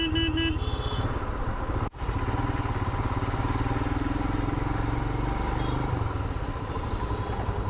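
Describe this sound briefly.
Royal Enfield Himalayan's 411 cc single-cylinder engine running under way, with steady road and wind noise.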